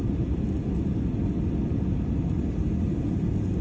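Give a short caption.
Airliner cabin noise during the descent to land: the engines and rushing air make a steady, even low rumble.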